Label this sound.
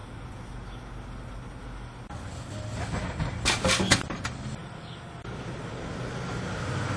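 vending machine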